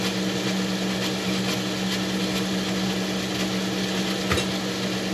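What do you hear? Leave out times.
Metal lathe running steadily with a hum from its motor and spindle, as a hand file is worked against a small rod spinning in the chuck.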